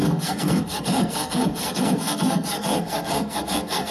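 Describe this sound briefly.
Hand saw, a Japanese-style pull saw, cutting black walnut in rhythmic strokes.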